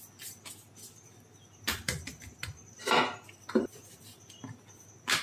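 Hands pressing and patting a ball of dough flat on a marble rolling board: faint soft taps at first, then four sharp knocks spread over the next few seconds, the loudest near the middle.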